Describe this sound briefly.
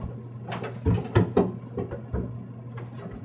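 Irregular knocks and thumps against a plastic shower-stall wall as a suction-cup footrest is pressed on and stood on.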